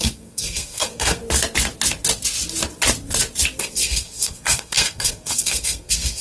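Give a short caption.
A deck of divination cards shuffled by hand.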